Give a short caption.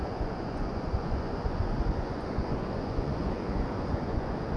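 Wind buffeting the camera microphone over a steady wash of sea water.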